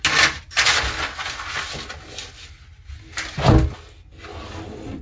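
Rustling and scraping handling noises, then a single loud thud with a short ring about three and a half seconds in.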